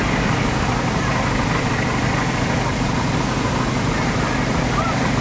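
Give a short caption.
City street ambience on an old tape recording: a steady low rumble of traffic.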